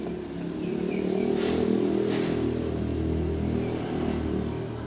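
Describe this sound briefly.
A motor vehicle passing by.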